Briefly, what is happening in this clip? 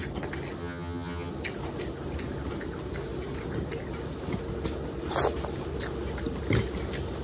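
Close-miked eating by hand: chewing and wet smacks as fingers work through goat offal curry and rice, with scattered sharp clicks over a steady low hum.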